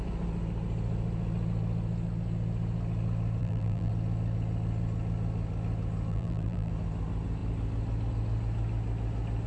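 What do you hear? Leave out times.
2021 Ram 1500 TRX's 6.2-litre supercharged Hemi V8 idling with a steady low rumble, heard close behind the truck at its dual exhaust tips.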